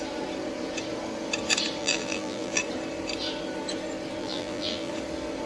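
Light metallic clinks as a short round steel pin is fitted into the drilled hole of a steel flat bar, a cluster of sharp ticks around the middle, over a steady low hum and a few faint high chirps.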